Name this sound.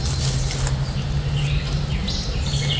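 climbing gear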